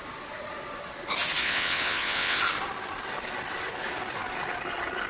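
Diesel engine of a CC204 diesel-electric locomotive running steadily. About a second in, a loud hiss of air cuts in for over a second and stops abruptly.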